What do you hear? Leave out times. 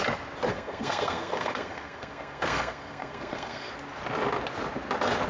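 Scattered knocks, taps and rubbing of a car dashboard being worked loose against the steering column.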